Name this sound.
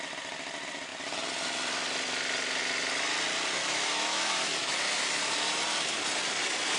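motorcycle engine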